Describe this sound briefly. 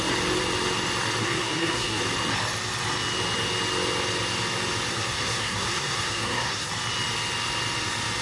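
Cordless drill running continuously at a steady whine, its bit grinding into the mortar joint of a brick wall. It is a plain drill without hammer action, so the boring into masonry is slow and hard going.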